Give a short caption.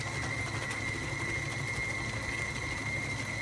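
KitchenAid stand mixer mixing thick zucchini bread batter with its flat beater.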